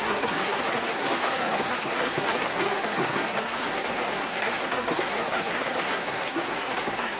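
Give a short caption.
Rain falling on the roof and glass of a 1951 Mercury, heard from inside the cabin: a steady hiss scattered with the sharp ticks of single drops striking.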